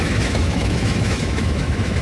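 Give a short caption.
Passenger coaches of a train rolling past at speed, a steady rumble with wheels clicking over the rail joints.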